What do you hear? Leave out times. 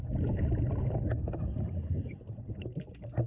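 Scuba diver breathing through a regulator underwater.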